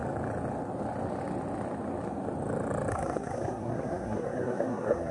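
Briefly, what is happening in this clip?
Domestic cat purring steadily right against the microphone.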